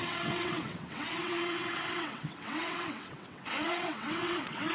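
Small RC speedboat's motor whining, held steady until about a second in, then coming back in five shorter bursts that each rise and fall in pitch as the throttle is pulsed, the bursts getting quicker toward the end.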